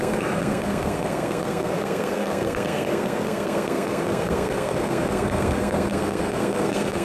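Steady low background hum and rushing noise, with one faint tick about three seconds in.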